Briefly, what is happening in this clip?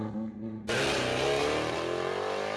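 Racing car engines at full throttle climbing a hill, the revs rising and dropping with gear changes.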